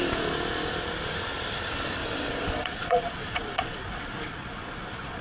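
Roadside ambience: a passing vehicle, its sound falling in pitch and fading away. A few sharp clicks follow about three seconds in, one of them with a short metallic ring.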